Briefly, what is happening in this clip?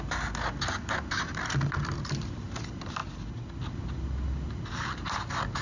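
Scissors cutting through paper: a run of short snips along the edge of a paper template.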